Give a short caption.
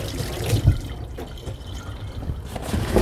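Kitchen sink tap running as hands are rinsed under it.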